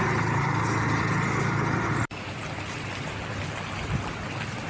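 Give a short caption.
Steady rush of a polluted urban stream flowing over rocks and debris.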